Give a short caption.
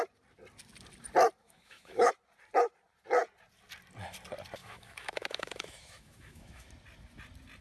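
Black Russian Terrier barking repeatedly at the other dogs' rough play, about two dozen deep single barks, alone or in quick runs of two or three.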